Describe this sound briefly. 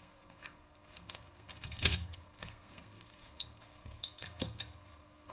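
Metal clutch parts of a moped engine being handled, fitted together and set down on a wooden workbench: scattered clicks and clinks.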